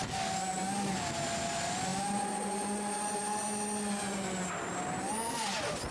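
FPV quadcopter's electric motors and propellers whining as it flies, the pitch holding fairly steady and then dropping and surging back up about five and a half seconds in as the throttle is chopped and punched through a flip or roll.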